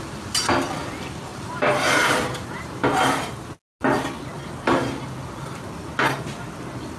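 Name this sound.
griddle spatula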